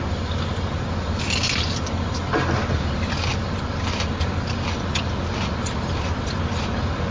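A steady low engine hum under scattered knocks and clatter from cardboard and trash being thrown into a rear-loading garbage truck's hopper, muffled as heard from inside a car. A short burst of noise comes about one and a half seconds in.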